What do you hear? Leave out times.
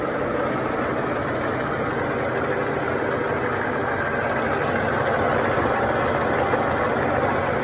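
Hitachi Seiki milling machine running, a steady mechanical hum and whir from its motor and gearing.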